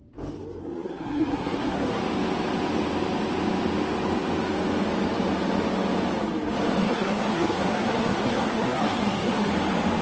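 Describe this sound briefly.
TDM-M04 dust-control mist cannon starting up.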